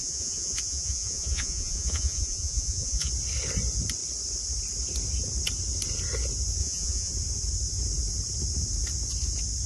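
Jungle ambience: a steady high-pitched insect drone over a low rumble, with scattered light clicks and taps.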